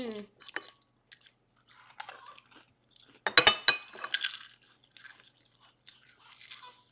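Pringles potato crisps being bitten and chewed: scattered crackling, with one loud crunch of several sharp cracks about three seconds in.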